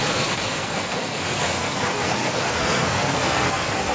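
Hailstorm: hailstones and heavy rain pelting down on a street, a steady, dense hiss.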